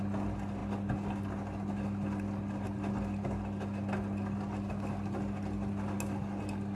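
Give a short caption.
Midea front-loading washing machine turning its drum of wet clothes: a steady motor hum with water and laundry sloshing as they tumble.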